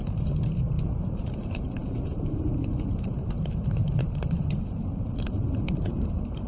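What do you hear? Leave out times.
Wood fire crackling and popping in a fireplace, over a low wind that rises and falls in slow gusts.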